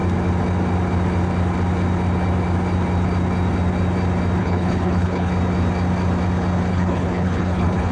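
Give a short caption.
MARC MP36PH-3C diesel locomotive's 16-cylinder EMD two-stroke engine running steadily with a deep, even drone.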